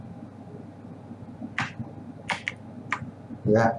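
Four faint, sharp computer-keyboard key presses in the second half, spaced unevenly.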